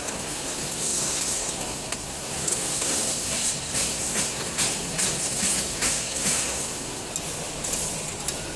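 Steel open-end spanner clicking and scraping on the bolts and stainless plate of a tray denester as the bolts are tightened, fixing an adjusted guide in place. The clicks are light and irregular, over a steady low hum.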